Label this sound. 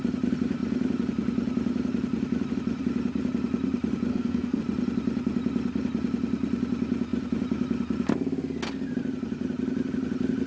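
motorcycle engine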